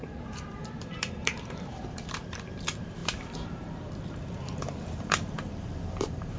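A person eating: scattered small clicks and taps of chewing and handling the food, over a low steady hum.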